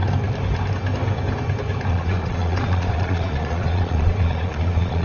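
Home-built coil-winding machine running, its brushless motor turning the winding spool with a steady low hum and many fine ticks as copper wire is wound on.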